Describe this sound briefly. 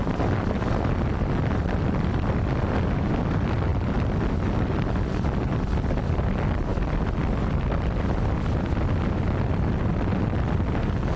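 Camera drone's motors and propellers running steadily in flight, with wind buffeting the microphone.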